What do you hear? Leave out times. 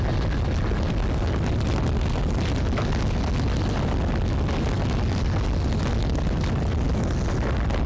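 A heavy stream of sand pouring from a suspended barrel onto a standing person, a continuous rushing rumble with scattered fine crackles through it.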